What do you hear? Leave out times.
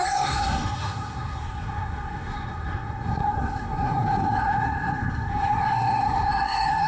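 Electric ducted fan of an Electrifly F-20 Tigershark RC jet whining in flight, a steady high whine with many overtones.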